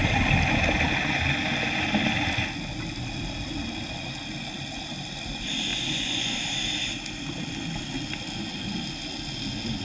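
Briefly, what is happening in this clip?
Scuba diver breathing through a regulator underwater.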